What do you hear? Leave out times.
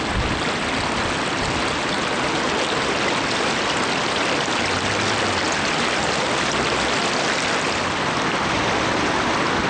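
Floodwater rushing steadily across a flooded street.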